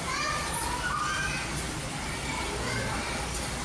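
Children's voices chattering faintly in the background, over a steady low hum.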